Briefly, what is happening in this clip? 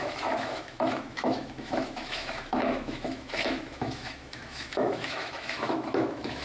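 A metal utensil stirring flour into a thick batter in a plastic mixing bowl, with repeated knocks and clinks against the bowl and a scraping rustle between them.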